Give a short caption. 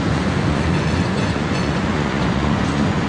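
Freight train of loaded rock hopper cars rolling by with a steady low rumble.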